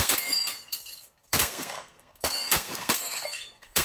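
SIG P365 micro-compact pistol firing a string of about eight shots, mostly in quick pairs, each a sharp crack with a short echo. Some shots leave a thin ringing tone behind them, from steel targets being hit.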